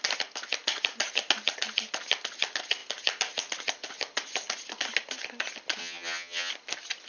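A deck of tarot cards being shuffled by hand: a fast, even run of soft card clicks, several a second, thinning out near the end.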